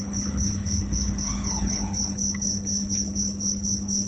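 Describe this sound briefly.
Crickets chirping in a steady, high, pulsing trill, over a steady low hum, with a few short higher calls now and then.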